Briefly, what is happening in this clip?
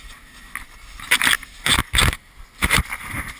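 Tent canvas being handled as a lavvu is raised, with rustling and scuffing throughout.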